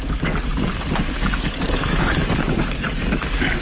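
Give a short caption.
Mountain bike rolling along a dirt single-track: steady wind rumble on the microphone, with tyre noise and frequent small rattles and knocks from the bike over the rough ground.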